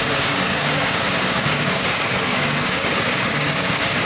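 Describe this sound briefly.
Small stationary petrol engine running steadily, driving a dried-coffee huller through a V-belt, with the dense rattle of beans being hulled inside the machine.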